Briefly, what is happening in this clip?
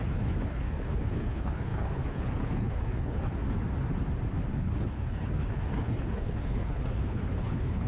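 Steady low rumble of wind on the microphone mixed with city street traffic noise.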